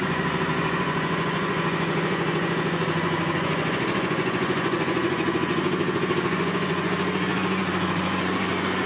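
A 2007 Honda Shadow Sabre's 1,100 cc V-twin idling steadily with an even, rapid exhaust pulse.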